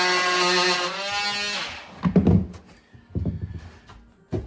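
A cordless power tool cutting plasterboard runs with a steady pitched hum, then winds down and stops about two seconds in. Several thuds and knocks follow as the cut strip of plasterboard is worked loose.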